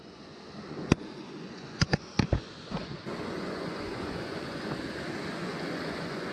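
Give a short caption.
Steady rush of creek water spilling over a stone weir.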